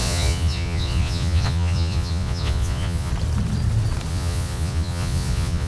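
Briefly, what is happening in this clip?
Small birds chirping and calling repeatedly in short, quick notes, over a steady low rumble.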